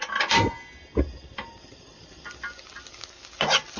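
A few sharp clicks and light taps, then near the end a spatula starts clattering and scraping in a nonstick frying pan as a thick chili seasoning sauce is stirred.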